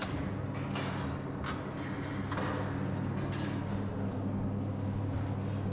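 A steady low mechanical hum with a few light knocks.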